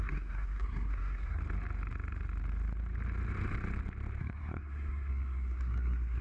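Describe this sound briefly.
Racing kart engine running at speed, its pitch dropping and climbing again as it slows and accelerates.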